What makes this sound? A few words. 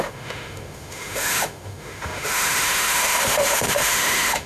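motor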